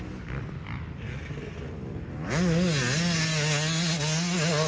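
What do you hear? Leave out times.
2022 Yamaha YZ250 two-stroke motocross bike on the throttle, its engine pitch rising and falling as it revs hard and backs off repeatedly.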